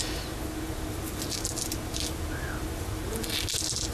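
Dried rosemary crackling as it is rubbed and crushed between fingers and palm, in short crunchy bursts, loudest near the end.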